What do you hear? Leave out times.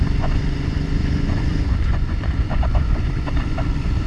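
Motorcycle engine running under way, heard close up from a camera mounted on the bike over a steady low rumble. The engine note rises as the bike accelerates and drops back at gear changes, a few times.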